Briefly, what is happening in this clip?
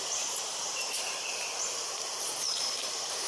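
Outdoor nature ambience of birds chirping, with scattered light clicks.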